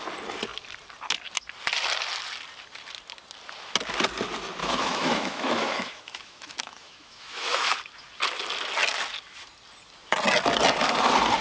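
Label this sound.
shovel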